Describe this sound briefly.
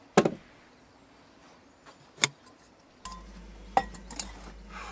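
Several sharp knocks and clinks.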